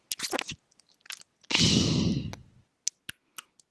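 A loud, breathy burst of mouth and breath noise close to a headset microphone about two seconds in, with smaller mouth noises before it and three sharp clicks after it.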